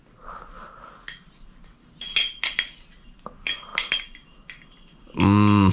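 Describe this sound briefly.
Titanium-handled Maxace Petrel balisong on bushings being flipped: irregular sharp metallic clicks and clacks as the handles swing and knock together.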